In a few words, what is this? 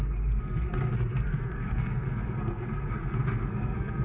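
aircraft engine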